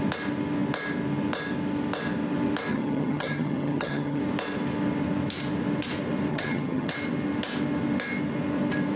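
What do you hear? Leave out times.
Hammer blows on hot pattern-welded steel against an anvil.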